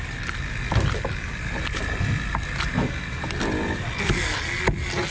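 A cleaver knocking and scraping on a wooden cutting board as a small fish is cut open and gutted: a few short sharp knocks at irregular intervals over a steady low rumble.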